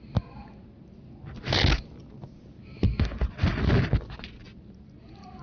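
Handling noise as the phone is moved and jostled: a sharp click, then bursts of rustling and crunching with a few knocks, loudest about two seconds in and again about four seconds in.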